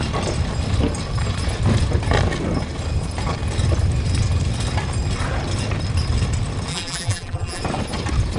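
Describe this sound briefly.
Hoofbeats of a three-horse Percheron draft team walking steadily as it pulls a horse-drawn riding plow through sod, with irregular knocks and rattles from the harness and plow.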